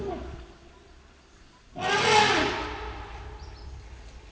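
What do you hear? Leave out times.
Elephant calls.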